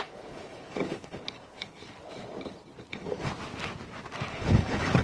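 Metal clinks and handling knocks as an adjustable spanner is fitted to an air-line adapter and tightened onto a bronze steam stop valve, with heavier low knocks about four and a half seconds in.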